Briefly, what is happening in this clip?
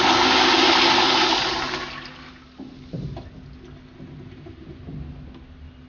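American Standard 1.6 gpf flushometer-valve toilet flushing.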